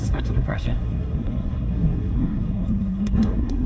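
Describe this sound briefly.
BMW E46 330xi's straight-six with aftermarket headers and a muffler delete, loud and raw, pulling hard through the gears.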